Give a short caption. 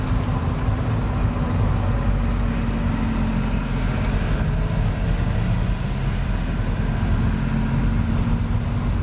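Engine and tyre noise of a moving road vehicle climbing a winding highway, its engine note slowly rising and falling with speed.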